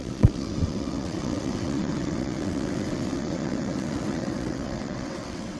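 Steady low rushing of breaking surf and wind, with two short thumps about half a second and half a second in.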